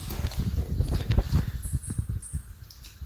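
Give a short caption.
Small dog eating pieces of burger patty off a tile floor.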